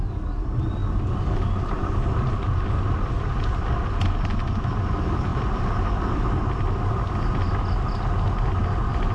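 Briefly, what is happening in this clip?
Steady rush of wind and road noise while riding a bicycle, heavy in the low end.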